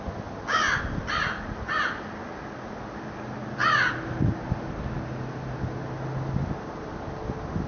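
A crow cawing: three quick caws about half a second in, then a single caw about three and a half seconds in.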